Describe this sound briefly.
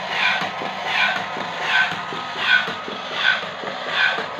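Homemade ventilator mechanism running: a DC gear motor drives a slider and paddle that rhythmically squeeze a bag-valve resuscitator bag.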